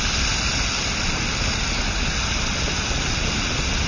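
Wind buffeting the microphone, a steady low rumble over an even outdoor hiss.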